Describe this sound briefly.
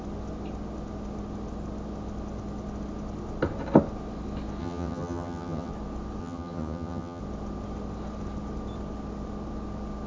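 Steady electrical hum with a low pitch and a fainter higher one.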